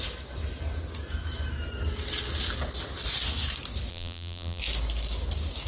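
Dry leaf litter rustling and crackling in short irregular bursts as macaques move and handle it, over a steady low rumble. A brief pitched call sounds near the end.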